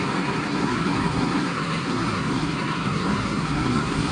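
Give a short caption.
JCB 3DX backhoe loader's diesel engine running steadily while the backhoe arm digs.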